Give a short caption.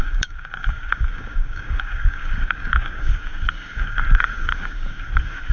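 Mountain bike ridden down a rough enduro trail: wind buffeting the camera microphone, tyres rumbling over dirt and rocks, and the bike rattling and knocking over bumps, with a steady high whirr.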